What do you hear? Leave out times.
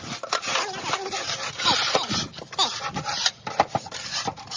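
Snow shovel blades scraping across concrete pavement, pushing off a thin layer of snow in many short strokes at an uneven pace.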